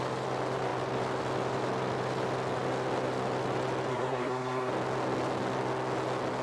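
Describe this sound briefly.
Engine and propeller of a small high-wing light aircraft droning steadily in flight, heard from inside the cabin: a strong, unchanging low hum over a hiss of rushing air.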